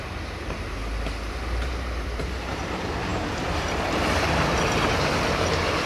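Diesel dump truck driving by on a road, its engine and tyres growing louder through the middle and easing off near the end, over a low steady rumble.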